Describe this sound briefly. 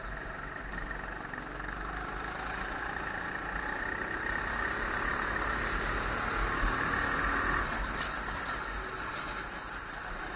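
Go-kart engine running under load through corners, its sound swelling and easing several times as the throttle is opened and lifted.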